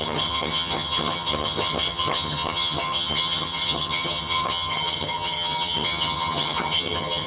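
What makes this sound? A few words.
school bell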